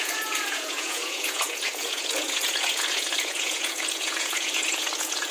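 Chicken pieces deep-frying in hot oil in a wok, a steady sizzle.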